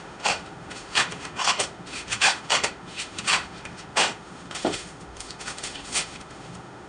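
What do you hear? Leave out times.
Scissors working pink crepe-paper petals, curling the petal tips over the blade: a run of sharp, irregular snips and clicks.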